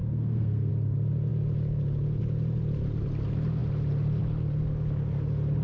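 1100 cc jet ski engine running steadily at an even pitch, with a steady rushing hiss over it.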